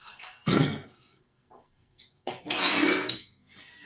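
A man coughing and clearing his throat: a short sharp burst about a second in, then a longer, rougher one a couple of seconds later.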